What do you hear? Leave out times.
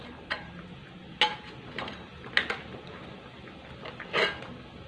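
A metal spatula scraping and knocking against a metal wok while stirring crabs in a coconut-milk curry.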